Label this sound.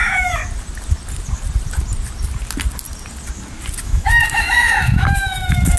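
rooster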